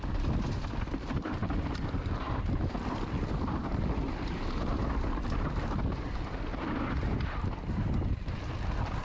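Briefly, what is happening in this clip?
Wind buffeting the microphone on a fast mountain bike descent, over the steady rumble of knobby tyres rolling on a dirt singletrack, with frequent short rattles and knocks as the bike runs over bumps.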